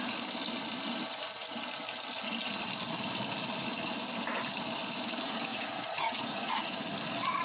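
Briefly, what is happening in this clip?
Kitchen tap running steadily, water pouring into the sink.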